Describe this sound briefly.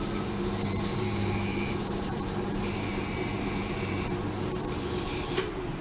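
Ultrasonic cleaning tank running with its water-circulation pump: a steady mechanical hum carrying several held tones over rushing water.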